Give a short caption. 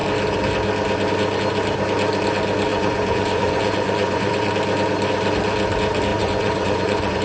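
Metal lathe running in high range.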